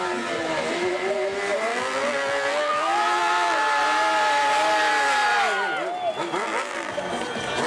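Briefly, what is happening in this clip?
Motorcycle engines revving up and down again and again during stunt riding, with tyre squeal from burnouts.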